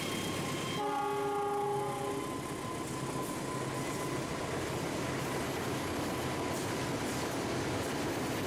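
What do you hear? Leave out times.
Diesel-hauled train of Pertamina tank wagons approaching and passing.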